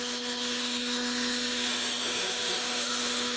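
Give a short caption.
Corded electric Flymo PowerVac 3000 garden blower vac running steadily in vacuum mode, a loud motor-and-fan whine over rushing air as it sucks up dry grass cuttings.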